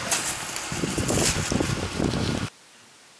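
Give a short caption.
A scuffle against a car: handling noise and several sharp knocks of bodies and hands against the car door and body.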